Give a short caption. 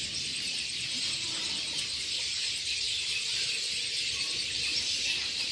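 Rural outdoor ambience: a steady high-pitched chorus of birds and insects.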